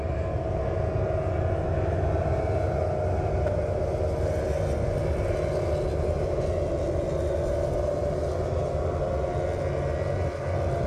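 Engines of a group of MotoGP racing motorcycles, 1000 cc four-cylinder four-strokes, running together after the race finish as a steady drone whose pitch slowly drifts, with a slight dip near the end.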